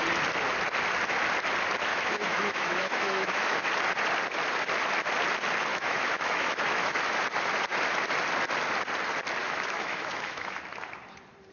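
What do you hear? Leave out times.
Concert-hall audience applauding.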